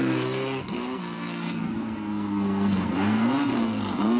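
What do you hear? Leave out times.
Historic rally car engines, among them a Ferrari 308 GTB and a Triumph GT6, revving hard through a snow-covered corner one after another. The engine pitch rises and falls repeatedly as the drivers work the throttle on the slippery surface.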